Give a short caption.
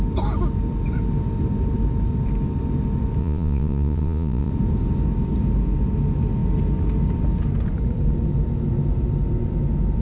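Steady cabin rumble of an Airbus A321neo taxiing, its engines at low power, heard from inside the cabin over the wing.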